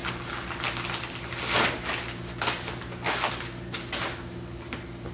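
Plastic packaging and fabric rustling as plush items are handled and unwrapped, in several short swishes, over a faint steady hum.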